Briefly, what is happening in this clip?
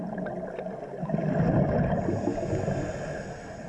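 Scuba diver breathing through a regulator underwater: a hiss on each inhale.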